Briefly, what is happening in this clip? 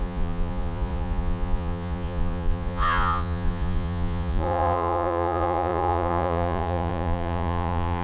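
Insects chirping in a steady, even pulse.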